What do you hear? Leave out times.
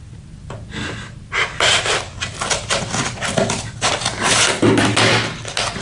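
Hands unboxing a sealed cardboard box: the seal tearing, cardboard scraping and tapping, in irregular scratchy bursts with short clicks.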